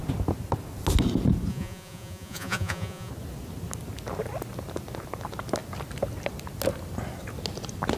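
Plastic water bottle crinkling and clicking as it is opened, drunk from and handled close to a handheld microphone. The scattered crackles are loudest about a second in.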